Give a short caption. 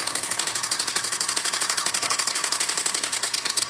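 Miller toy steam engine in its horizontal form, running fast on steam from its electric Bakelite boiler: a quiet, rapid, even ticking from the piston, valve and linkage.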